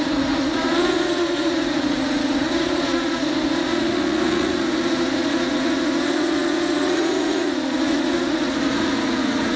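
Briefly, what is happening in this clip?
ZMR quadcopter's motors and 5-inch bullnose propellers whining steadily in flight, heard close up from the onboard camera. The pitch dips and climbs back several times as the throttle changes.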